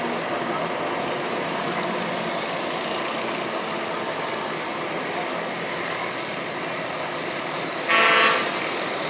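Steady din of morning street traffic, with motor vehicles running along the road. Near the end a vehicle horn gives one short honk, the loudest sound.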